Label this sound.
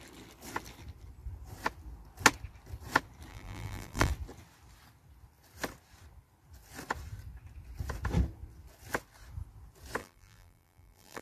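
knife chopping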